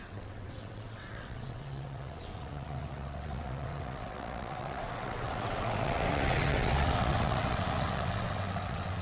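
A motor vehicle drives past on the street, its engine and tyre noise building to a peak about six seconds in and then easing off, over a low traffic hum.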